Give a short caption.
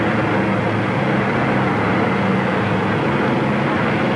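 Steady, even drone of a WW2 bomber's piston engines, a low hum with a slight pulsing beat.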